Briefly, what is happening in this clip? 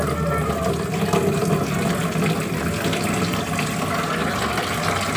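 Kitchen tap running into a sink as a plastic bowl is rinsed, water splashing steadily.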